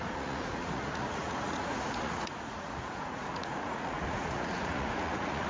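Steady street traffic noise from passing road vehicles.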